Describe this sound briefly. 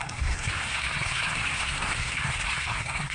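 Patin (pangasius catfish) crowding and splashing at the pond surface as they feed: a steady, continuous watery splashing and churning.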